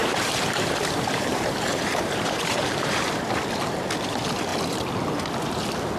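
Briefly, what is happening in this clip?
Splashing in shallow surf as a hooked trevally thrashes and is dragged through ankle-deep water, over the wash of small waves.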